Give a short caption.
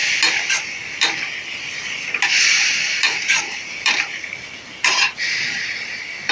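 Raw mango pieces frying with spices in a hot iron kadhai.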